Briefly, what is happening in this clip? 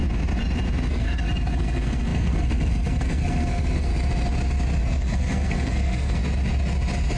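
Grade-crossing bell ringing with a steady low rumble as a Union Pacific diesel freight approaches.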